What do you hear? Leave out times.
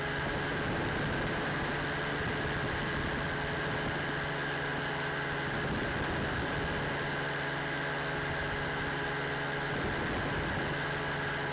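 Drift X170 powered parachute's engine and propeller running steadily and loud on the landing approach, with little change in pitch.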